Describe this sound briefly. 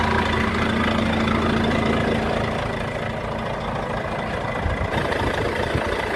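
Volvo FH truck's diesel engine idling steadily, heard from beside the chassis.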